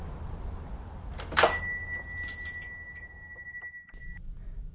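A shop-door bell rings once as the cafe door is opened: one bright strike that rings on and fades away over about two and a half seconds.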